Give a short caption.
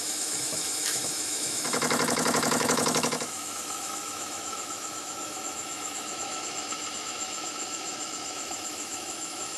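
Scorpion toy steam engine running fast, with a rapid, even chuffing and a steady steam hiss.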